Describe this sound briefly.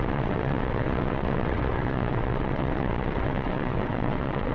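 Steady car driving noise picked up by a dashcam inside the cabin at motorway speed.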